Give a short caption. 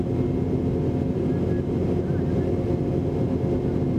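Cabin noise inside a Boeing 717-200 in flight: a steady rush of air with the drone of its rear-mounted Rolls-Royce BR715 turbofans and several steady hum tones.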